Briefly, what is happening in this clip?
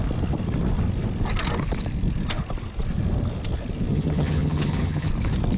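Mountain bike riding fast down a dirt trail: steady wind rumble on the microphone, with tyre noise and frequent rattles and knocks from the bike over the bumps.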